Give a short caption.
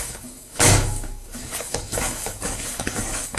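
Simit dough being kneaded by hand in a plastic bowl: soft squishing and rustling.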